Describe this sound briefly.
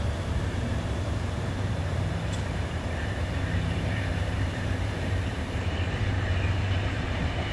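Steady low rumble of the Amtrak California Zephyr passenger train, a string of bi-level Superliner cars, on the track at the station.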